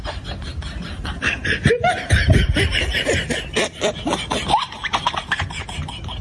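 Fast, beatbox-like rhythmic sound track with a string of falling, laugh-like vocal swoops in the middle, from about one and a half to four and a half seconds in, which are the loudest part.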